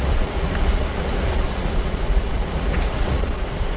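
Steady low rumble of an Airbus A320 cockpit on the ground, engines running at idle, with a faint steady hum running through it.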